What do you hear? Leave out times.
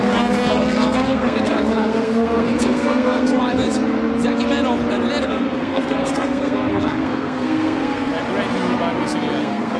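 A pack of Super 1600 rallycross cars, 1.6-litre front-wheel-drive hatchbacks, racing at full throttle, their engine notes rising and falling through gear changes, with sharp cracks scattered throughout.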